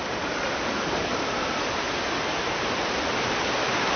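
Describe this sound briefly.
Sea surf: a continuous wash of waves.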